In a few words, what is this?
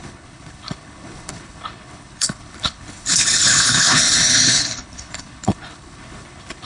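burning wire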